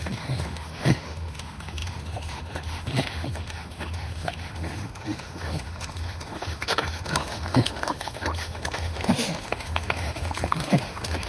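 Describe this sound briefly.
Staffordshire Bull Terrier licking wet raw food from a rubber lick mat.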